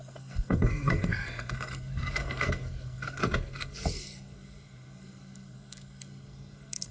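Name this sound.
wheel fitting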